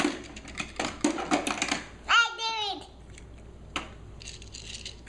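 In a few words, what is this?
plastic toy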